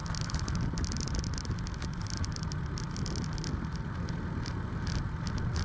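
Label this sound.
wind noise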